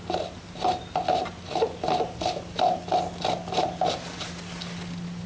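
Plastic oil funnel being screwed by hand onto an engine's oil filler neck, its threads making a quick run of faint clicks and scrapes, about four a second, that stops about two-thirds of the way through.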